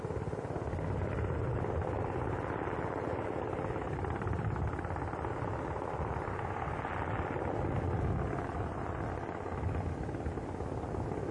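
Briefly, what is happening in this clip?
Steady engine and turbine noise from the ground support vehicles around the landed Space Shuttle orbiter, with a faint whine that wavers in pitch now and then.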